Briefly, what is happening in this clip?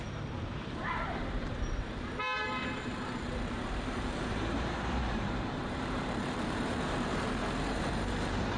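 City street traffic.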